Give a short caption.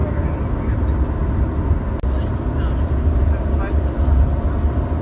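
Steady road and engine noise heard inside a car's cabin at highway speed.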